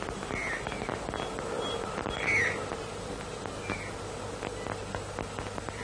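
A cart rolling along with irregular clicks and knocks and a short squeak about every two seconds.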